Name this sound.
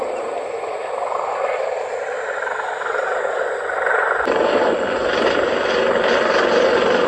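helicopter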